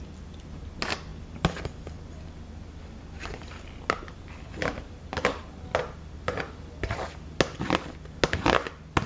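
Metal spoon scraping and knocking inside a thin plastic food tray, the tray crinkling in the hand, as oily marinated herring is scooped out onto a plate. Irregular clicks and scrapes, sparse at first and coming faster in the second half.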